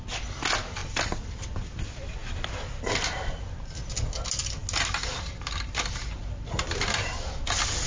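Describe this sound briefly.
Handling noise as a GoPro camera is moved and repositioned.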